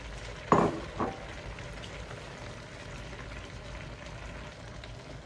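Chicken and vegetables frying in a wok with a steady sizzle, and two short strokes of a wooden spatula stirring against the pan about half a second in.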